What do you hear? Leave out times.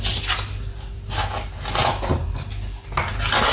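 A plastic dough scraper cutting through soft brioche dough and scraping the worktop, with pieces of dough torn away, in several short scrapes.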